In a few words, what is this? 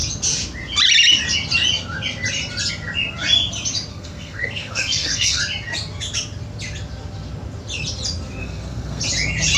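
cockatiel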